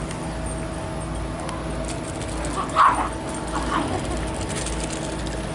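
A dog gives two short barks about two and a half and three and a half seconds in, the first one louder.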